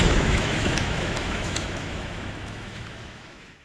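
A group of people clapping, the sound fading out steadily to silence by the end.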